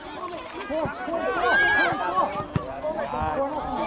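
Several voices calling and shouting over one another during a youth football match, some of them high-pitched. One sharp thump stands out near three seconds in.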